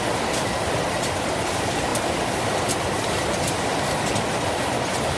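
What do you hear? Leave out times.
Automatic cartoning machine running.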